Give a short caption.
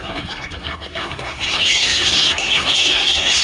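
A crowded mixed flock of waterbirds (coots, mallards, black-headed gulls and Canada geese) calling all at once.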